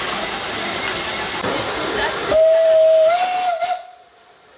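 Steam locomotive letting off a loud, steady hiss of steam, which cuts off abruptly about two and a half seconds in. A single steam whistle blast follows for about a second and a half, its pitch stepping up slightly partway through.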